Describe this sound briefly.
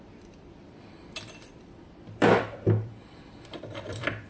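Small metal lock parts and tools being handled.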